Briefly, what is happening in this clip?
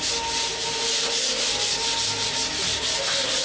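Whiteboard duster rubbed rapidly back and forth across a whiteboard, wiping off marker writing, in quick, even strokes.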